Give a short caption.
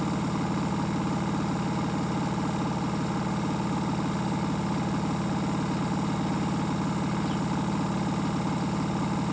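Modified Miele W1 toy washing machine running, its small electric motor turning the drum with a steady hum.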